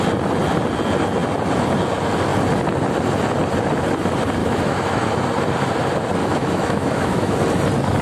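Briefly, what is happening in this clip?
Motorcycle underway at a steady speed: wind rushing over the rider-facing microphone with the engine running steadily underneath.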